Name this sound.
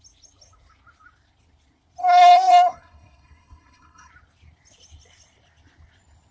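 train horn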